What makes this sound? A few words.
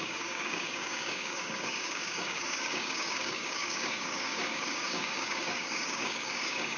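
milk frother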